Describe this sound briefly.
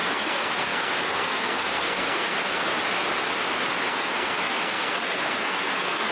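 Steady tropical rain falling, an even, unbroken hiss with no let-up and no single drops standing out.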